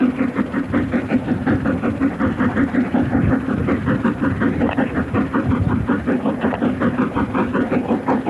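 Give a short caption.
Kerr Stuart steam tank locomotive No 4185 chuffing as it approaches and passes, its exhaust beats coming in a rapid, even rhythm that grows steadily louder.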